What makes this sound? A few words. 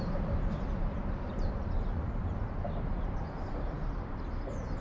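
birds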